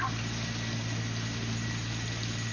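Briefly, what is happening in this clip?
Military helicopters running on the ground with engines started and rotors turning. It is a loud, steady low drone under a constant high turbine whine.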